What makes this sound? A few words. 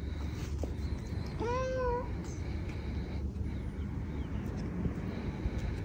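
cat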